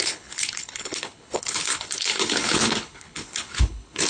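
Crinkly packaging of new metal cutting dies being handled and opened: irregular crinkles and rustles, with a dull low bump near the end.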